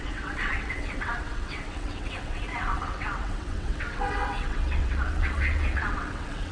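Busy street ambience: passers-by talking over the steady low rumble of traffic, with the rumble swelling for about a second midway.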